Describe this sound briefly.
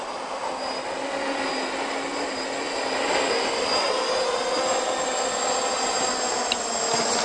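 Cheerson CX-20 quadcopter on an F330 frame, its four electric motors and propellers buzzing in flight. The buzz grows louder and shifts in pitch as the quad comes down to land.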